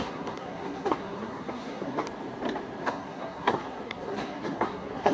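Train wheels clicking over rail joints, a sharp click about twice a second over the steady rumble of the moving train.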